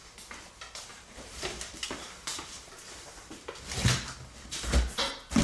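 Cardboard moving boxes being handled and set down: light knocks and rustles, then three heavy thumps in the second half.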